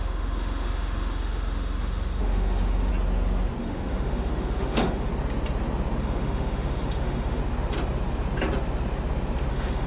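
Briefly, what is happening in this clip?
Truck-mounted loader crane running.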